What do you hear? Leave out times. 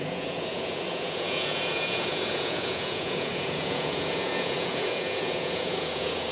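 Table saw cutting through a block of film-faced plywood with its blade tilted 20°.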